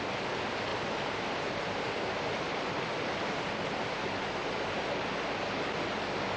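River water rushing over a weir into churning white water: a steady, even noise.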